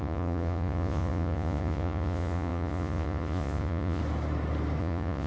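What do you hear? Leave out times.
Steady low drone of running machinery: a deep hum holding a few fixed pitches, unchanging throughout.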